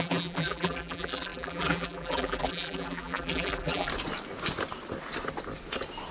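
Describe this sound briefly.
Cyrusher XF900 fat-tire e-bike jolting slowly over rocks and roots on a technical trail descent: irregular knocks, clatters and rattles from the tires, frame and drivetrain.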